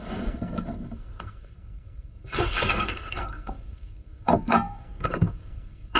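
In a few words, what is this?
water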